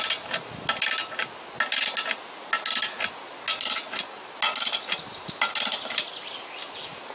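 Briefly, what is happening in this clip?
Socket ratchet clicking in quick runs of sharp clicks, with short pauses between, as the bolts of a clutch pressure plate are run down onto the flywheel.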